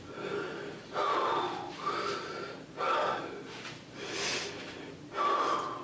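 A man weeping with his face in his hands: a run of heavy, gasping sobbing breaths, one every second or two, over a steady recording hiss.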